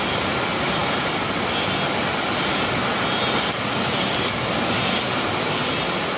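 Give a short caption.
Fast-flowing floodwater rushing through a street, a steady loud rush of water.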